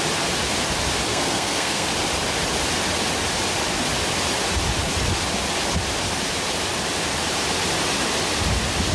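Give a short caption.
Miin Falls, a waterfall about 50 m high, pouring into the pool at its foot: a steady, dense rush of falling water, with a few brief low bumps on the microphone.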